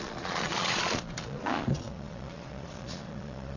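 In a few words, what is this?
butter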